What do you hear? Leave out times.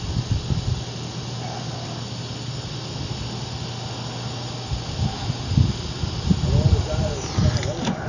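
Steady hiss with a low hum under it while a soldering iron melts solder onto a cracked joint of a PGM-FI main relay's circuit board, with a few light knocks from handling.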